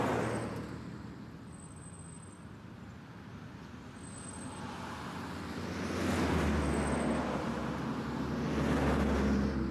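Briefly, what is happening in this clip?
City street traffic with vehicles driving past one after another.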